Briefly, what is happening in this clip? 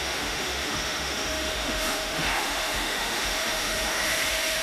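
Canister vacuum cleaner running steadily, its hose wand sucking spilled dry powder off a hard floor. A faint steady whine sits under the airflow noise.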